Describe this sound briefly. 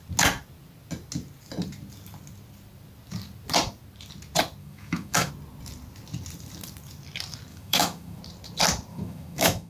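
Clear glitter slime packed with beads being kneaded and pressed by hand: a string of sharp, sticky pops and clicks at an uneven pace.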